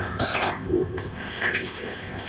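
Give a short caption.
Steel ladle clinking against a metal wok while stirring a pot of chicken-and-tomato broth.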